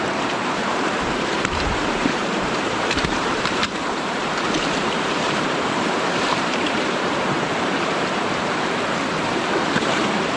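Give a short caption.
Rushing river water, the Virgin River's current, as a constant unbroken noise.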